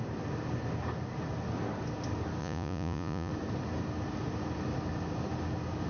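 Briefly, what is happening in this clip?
Steady cabin noise inside a JR Shikoku 2700 series diesel railcar running at speed: the engine's hum over the low rumble of the wheels on the rails, with a few faint ticks.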